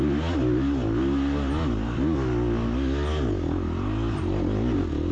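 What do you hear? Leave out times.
Dirt bike engine heard from an onboard camera, revving up and down without a break as the throttle opens and closes, with occasional knocks and rattles from the bike over rough ground.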